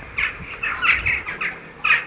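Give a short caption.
Crows cawing.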